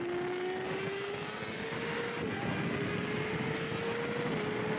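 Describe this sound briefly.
Yamaha R6 600cc inline-four race bike engine, with a steady rush of wind.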